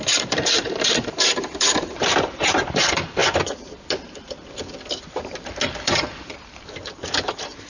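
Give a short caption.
Sharp mechanical clicking from a BMW M2's center console being unfastened for removal.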